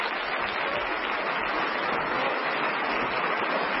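Studio audience applauding steadily, heard on a 1960s radio broadcast recording with no high end.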